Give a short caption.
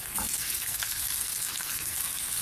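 A chef's knife slicing garlic cloves on a wooden chopping board.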